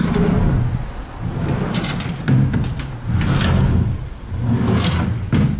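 Doors of bedroom furniture being shut by hand. There are two sharp knocks, about two and a half and five and a half seconds in, with softer knocks and low handling noise between them.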